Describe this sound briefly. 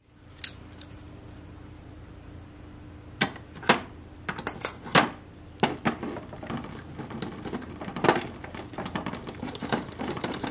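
Small steel hardware (hex nuts, square plate washers and threaded rods) clinking and clicking sharply at irregular intervals, with lighter rattling between, as nuts are fitted and screwed on by hand.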